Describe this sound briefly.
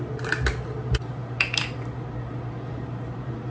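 Toilet flushing.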